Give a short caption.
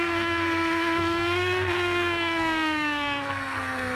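Honda supersport race motorcycle engine at high revs, heard from on board the bike.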